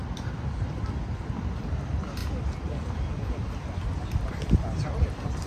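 Outdoor walking ambience on a paved park path: a steady low rumble, faint voices of passers-by, and a couple of footstep thumps near the end.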